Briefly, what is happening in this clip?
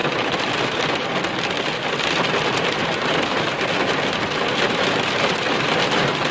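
Steady rain falling: a dense, even wash of many small drop impacts, holding at a constant level.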